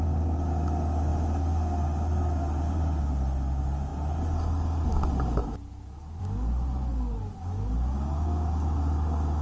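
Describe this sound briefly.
Gallmac wheeled excavator's diesel engine running under varying hydraulic load as the machine works.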